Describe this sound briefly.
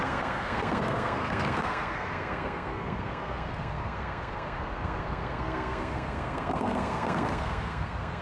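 Steady distant engine rumble outdoors, cutting in abruptly.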